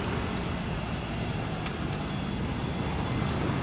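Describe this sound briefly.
Pilatus PC-12's single turboprop at takeoff power, growing louder as it rolls toward and past.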